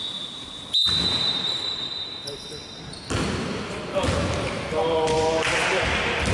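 Basketball game sounds on a hardwood gym court: the ball bouncing on the floor and players' feet, with a short shout about halfway through. A steady high-pitched tone runs through the first half.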